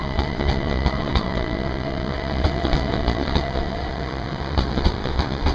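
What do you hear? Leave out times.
A Class 377 Electrostar electric multiple unit pulls away and runs past, with a steady rumble and the irregular clicking of its wheels over rail joints.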